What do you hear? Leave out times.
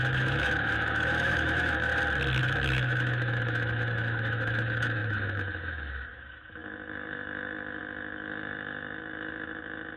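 A vehicle's motor running while driving over sand, its pitch rising and falling with the throttle over a steady high whine.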